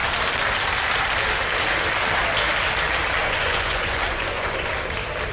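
Audience applauding after a punchline, the clapping dying away gradually.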